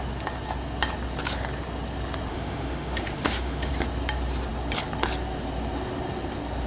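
A handful of faint, sharp kitchen clicks and taps around a metal saucepan, over a steady low hum.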